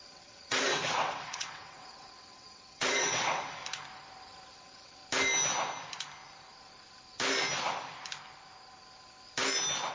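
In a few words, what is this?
revolver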